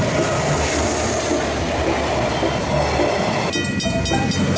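Train rumbling through a level crossing with faint crossing-bell tones. About three and a half seconds in, the sound switches abruptly to Griswold mechanical level-crossing bells striking in a quick, even rhythm over the low rumble of an approaching diesel freight train.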